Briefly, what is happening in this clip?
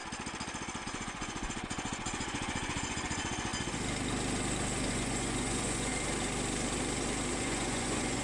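Small gasoline engine of a Woodland Mills HM122 portable bandsaw mill running steadily under load while its band blade saws through an eastern red cedar log.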